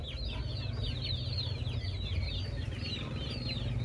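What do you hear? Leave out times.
A flock of chicks and young ducks peeping: a continuous chorus of rapid, high, falling chirps.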